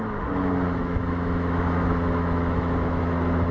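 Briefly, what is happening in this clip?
Fiat Abarth 595's 1.4-litre turbocharged four-cylinder engine and exhaust, droning steadily at motorway cruise, with wind noise on the microphone.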